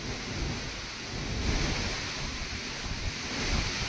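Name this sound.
wind and water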